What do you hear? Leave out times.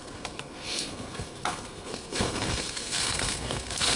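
Buck 119 fixed-blade knife chopping branches off a dead fallen tree: irregular sharp chops, with stretches of rustling branches between them.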